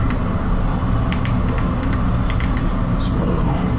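Keys on a TV remote's small QWERTY keyboard clicking as a web address is typed, light presses in a few short runs.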